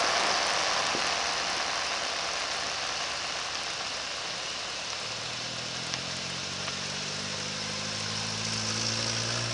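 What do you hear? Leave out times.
Tyre and wind noise from a 1992 Chevy Suburban driving on a wet, slushy road, picked up at the front plow frame.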